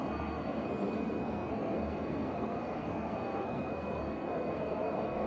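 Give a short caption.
Hokkaido Shinkansen train running, heard from inside the passenger car.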